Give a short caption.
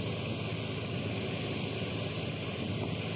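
A tractor engine running steadily, driving a wheat thresher, with a constant drone and hum. Wind buffets the microphone throughout.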